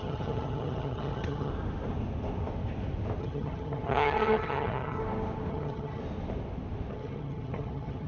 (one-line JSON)
{"title": "The Loop, Chicago, IL, USA - washington subway", "date": "2012-02-28 13:00:00", "description": "this is a daily walk to the blue line recorded on a binaural mic. that being said it's best listened to with headphones.", "latitude": "41.88", "longitude": "-87.63", "altitude": "185", "timezone": "America/Chicago"}